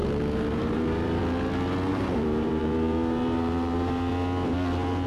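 Aprilia RS 660's parallel-twin engine through an SC Project CR-T exhaust, accelerating through the gears. The pitch climbs slowly and drops sharply at an upshift about two seconds in and again about four seconds in, then climbs again each time.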